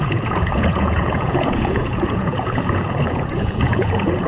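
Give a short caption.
Underwater sound of scuba diving: regulator exhaust bubbles gurgling over a steady rush of water noise, heard underwater.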